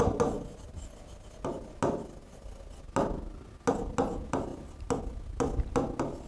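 Stylus tapping and clicking on the glass screen of an interactive display as words are handwritten on it: a string of short, sharp taps at uneven intervals, coming faster in the second half.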